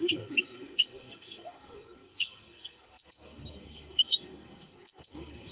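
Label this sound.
goldfinch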